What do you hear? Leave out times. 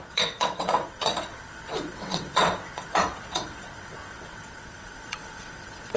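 Metal parts and hardware clinking and knocking as they are handled.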